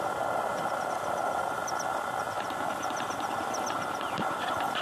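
Steady outdoor background hum with faint, evenly repeated high chirps, and a few sharp clicks in the second half.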